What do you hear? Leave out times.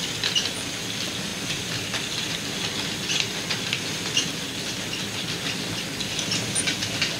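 00 gauge model goods train, a model ex-ROD 2-8-0 and its long rake of wagons, running past on the track: a faint steady whirr with quick, irregular clicking and rattling of the wagon wheels.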